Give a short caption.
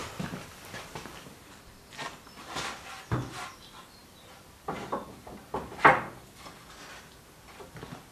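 Sawn ash boards being handled and stacked on a shelving rack: a series of separate wooden knocks and clunks at irregular intervals.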